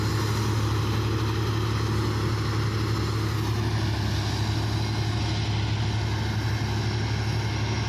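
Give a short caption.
Combine harvester running steadily as it cuts ripe wheat: a continuous engine drone with a strong deep hum.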